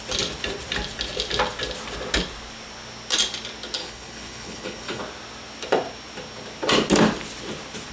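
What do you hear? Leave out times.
Screwdriver driving the mounting screws of a new light switch into its wall box.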